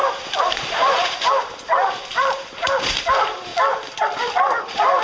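English bear hounds baying in a steady rhythm, about two barks a second, while on a black bear.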